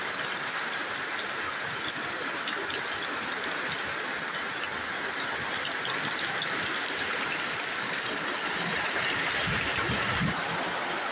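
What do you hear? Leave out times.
Heavy rain pouring down steadily, hissing on standing water and splashing into brimming tubs and a bucket.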